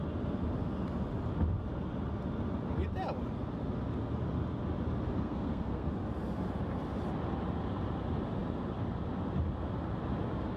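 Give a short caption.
Steady road noise of a car being driven, heard from inside the cabin.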